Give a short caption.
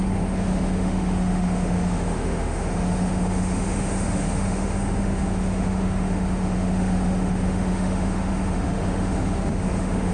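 Heavy-equipment diesel engine running with a steady drone.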